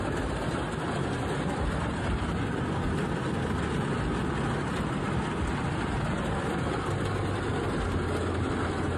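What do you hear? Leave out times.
Heavy rain pouring down on the truck and the flooded parking lot, a steady dense hiss, heard from inside the cab through the open window. A low steady hum runs underneath.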